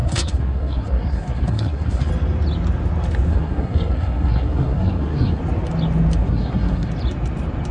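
A steady low rumble of traffic with a small bird chirping over it, short falling chirps about twice a second. A few sharp clicks near the start come from handling the wiring and parts.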